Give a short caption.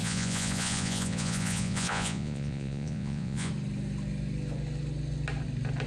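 Power drill driving screws into timber through an OSB packing pad: a short run with a rising whine, a few loud bursts, a sharp click.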